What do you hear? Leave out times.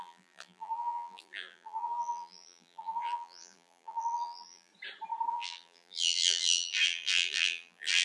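Forest birds calling: scattered chirps.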